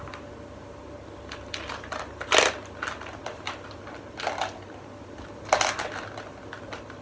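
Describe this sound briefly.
Plastic beads clicking and knocking now and then as they are handled and threaded onto a cord.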